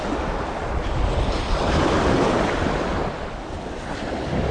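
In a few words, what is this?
ocean waves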